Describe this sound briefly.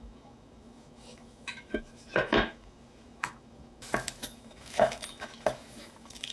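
Broad-bladed kitchen knife chopping vegetables and herbs (tomato, spring onions, green chillies, coriander) on a bamboo cutting board.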